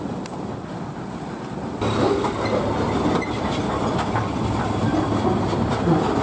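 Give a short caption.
Heavy loaded diesel lorries driving slowly past one after another on a rough road, their engines running with a low drone and their bodies giving many short knocks and rattles.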